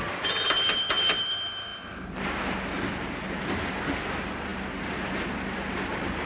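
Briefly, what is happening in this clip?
Submarine engines in a film soundtrack running full ahead.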